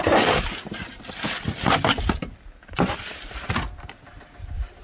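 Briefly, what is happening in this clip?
A long-handled hoe scraping and shoving food scraps, mostly carrot peelings, across rough wooden boards in irregular strokes.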